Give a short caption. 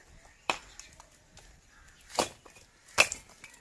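Bricks dropped from the top of a wall hitting the ground and the pile of broken bricks below.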